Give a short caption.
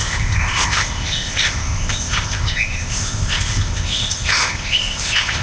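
Outdoor insect drone, high and steady, with scattered short bird chirps. Sharp crackling clicks come and go.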